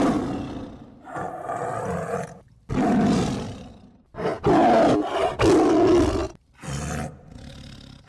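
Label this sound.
tiger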